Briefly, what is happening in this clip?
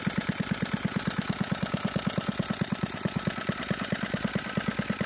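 Briggs & Stratton model WMB half-horsepower L-head single-cylinder washing-machine engine running steadily at low speed, its firing an even, regular beat. It is not turning many RPMs.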